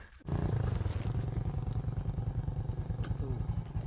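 Motorcycle engine running with an even, steady beat, cutting in abruptly about half a second in.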